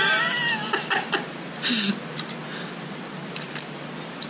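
Coolant draining from a scooter engine through a clear hose into a plastic tub, heard faintly, with a few sharp clicks about a second in, a short vocal sound near two seconds and small ticks later.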